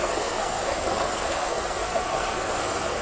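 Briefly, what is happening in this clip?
Water rushing steadily through a sewer drain that has a strong current.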